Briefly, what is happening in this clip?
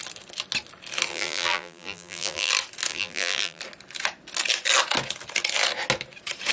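Protective plastic film being peeled off the face of an LED light pad and crinkling in the hands: an irregular run of crackles.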